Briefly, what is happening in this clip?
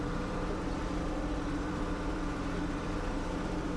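1975 Ford 550 backhoe's diesel engine running steadily.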